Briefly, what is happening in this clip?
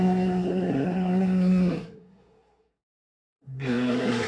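Walrus bellowing.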